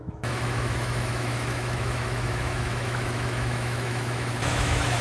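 Hot tub jets running: a steady rush of churning water over a low pump hum. It starts suddenly about half a second in and grows louder and brighter near the end.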